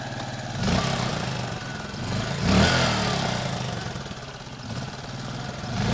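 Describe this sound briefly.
Off-road motorcycle engine revving hard under load on a steep climb, its pitch rising and falling with the throttle.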